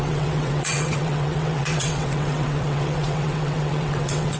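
A metal ladle clinking against a pot and serving bowl a few times while cooked curry is served, the loudest clink about a second in, over a steady low hum.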